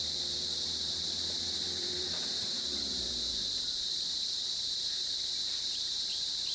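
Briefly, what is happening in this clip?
A steady, high-pitched drone of insects from the forest all through.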